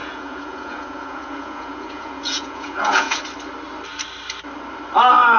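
A hand digging through a trap's contents makes a few short rustling and clicking noises over a steady hum. About five seconds in, a man cries out loudly for half a second, his pitch bending up and down.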